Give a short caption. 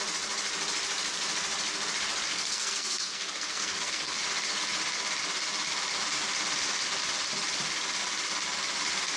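35 mm film projector running: a steady mechanical whir under an even hiss, with a thin steady tone through it.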